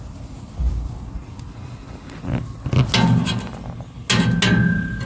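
A metal ladle working boiling water in a cast iron wok and pouring it over a hanging duck to scald and tighten its skin. It is quiet at first, then there are two short splashing clanks about two and a half and four seconds in, the second ending in a brief metallic ring.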